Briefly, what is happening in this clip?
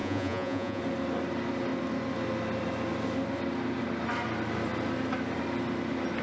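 Hitachi 470 long-reach demolition excavator running steadily under load, its engine and hydraulics giving a droning hum with several held tones.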